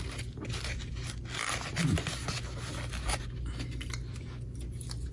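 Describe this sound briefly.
Plastic knife scraping a spread across slices of bread, in short scrapes and clicks.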